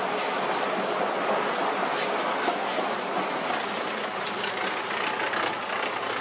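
Concrete-making machinery in a tile factory running with a steady rattling clatter over a low motor hum.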